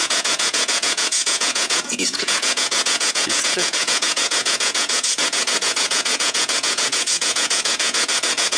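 Spirit box radio sweeping through stations, played through a JBL portable speaker: steady loud static chopped by a rapid, even ticking as it steps from station to station. Brief broken fragments of radio voice pop out about two seconds in and again near the end.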